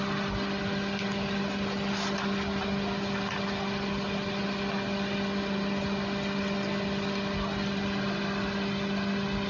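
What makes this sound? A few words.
electrical hum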